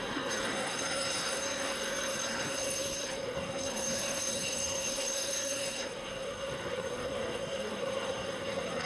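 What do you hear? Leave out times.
Double-spindle hydraulic-feed drill machine drilling two metal workpieces at once.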